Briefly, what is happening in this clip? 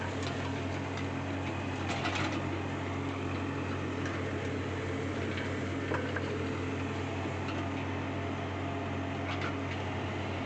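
Hydraulic excavator's diesel engine running at a steady hum, with a few sharp knocks and clanks as the bucket digs into the trench.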